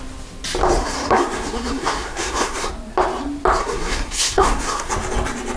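Chalk scratching on a chalkboard as words are handwritten: a run of short, scratchy strokes with brief pauses between them.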